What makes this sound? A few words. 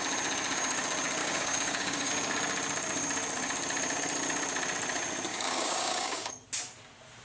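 sewing machine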